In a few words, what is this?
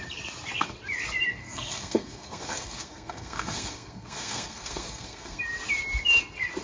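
bird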